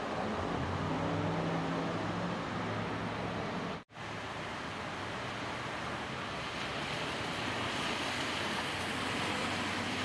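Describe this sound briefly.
Street traffic.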